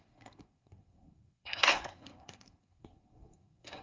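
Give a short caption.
Plastic LEGO bricks and plates being handled and pressed together: scattered sharp clicks and taps.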